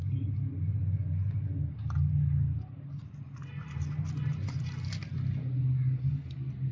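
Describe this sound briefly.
Metal clicks and a short rattle as a CV boot clamp is worked onto an axle, over a steady low rumble.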